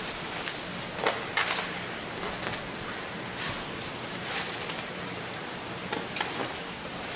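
Clear plastic protective wrapping on a new motorcycle crinkling and rustling in short bursts as it is handled, over a steady hiss.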